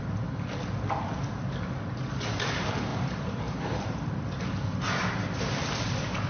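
Water splashing and sloshing as a polar bear mother and her cub swim and paddle together in a pool, with a stronger splash about two and a half seconds in and a longer one past the middle, over a steady low hum.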